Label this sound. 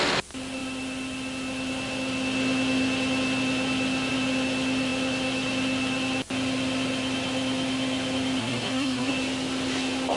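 film processor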